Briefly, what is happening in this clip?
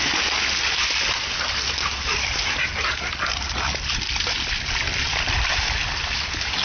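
Steady wash of surf and wind noise on the beach, with wind rumbling on the microphone.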